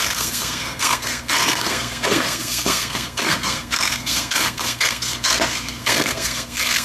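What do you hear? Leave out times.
Scissors cutting through folded construction paper: a quick, uneven run of short snips.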